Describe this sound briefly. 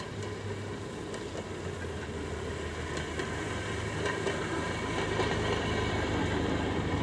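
A procession of railway motor cars (speeders), including Fairmont cars, running past one after another behind a hi-rail pickup truck: small engines running, steel wheels clicking over the rail joints. The sound swells and fades as each car goes by.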